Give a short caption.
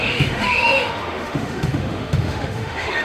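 Basketball bouncing on a gym's hardwood court during game play, with players' and spectators' voices and shouts echoing through the hall.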